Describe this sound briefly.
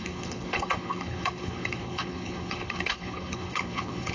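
Metal spoon clinking, tapping and scraping against a balut egg in a porcelain egg cup as the egg is spooned out. The sharp clinks come in scattered bunches over a steady low hum.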